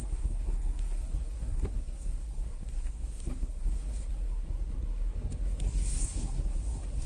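Car cabin noise while driving slowly: a steady low engine and road rumble, with a couple of faint clicks.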